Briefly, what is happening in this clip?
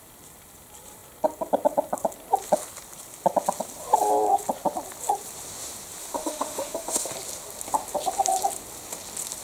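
Chickens clucking.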